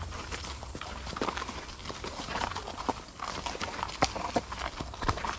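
Horses walking on a dirt trail, hooves falling in an uneven clip-clop of soft knocks, a few sharper strikes a little past halfway.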